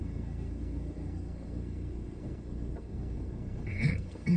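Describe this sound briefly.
Steady low rumble of a car's engine and tyres heard inside the moving car's cabin.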